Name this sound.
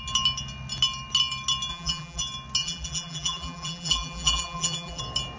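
bell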